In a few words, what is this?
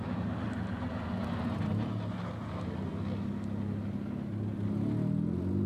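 car engine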